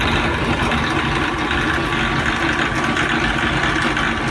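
A steady, unchanging low hum with a faint hiss, the background noise of a room.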